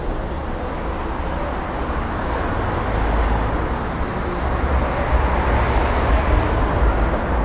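City street traffic noise: a steady rumble of passing vehicles that grows fuller and louder from about two and a half seconds in.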